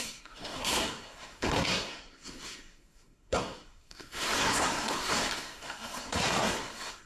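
Ski gear and bags being handled and packed: a string of separate knocks and thuds, with a longer rustling stretch in the middle and the loudest thud near the end.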